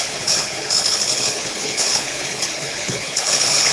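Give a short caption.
Electric hand mixer running at speed, its beaters whipping milk and Chantilly cream powder in a glass bowl. The steady motor whine swells and dips repeatedly as the beaters move through the thickening cream.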